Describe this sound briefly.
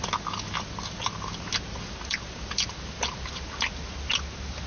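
A person chewing pepperoni pizza close to the microphone.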